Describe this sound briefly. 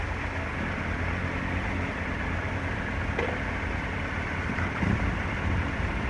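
Motorcycle engines idling: a steady low rumble, with fainter engine notes that rise and fall now and then as other bikes sit running.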